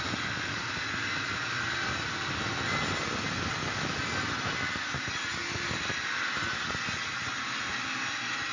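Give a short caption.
Handheld electric circular saw running steadily as it is pushed through a long cut in a wood panel, a loud continuous whine of blade and motor without pauses.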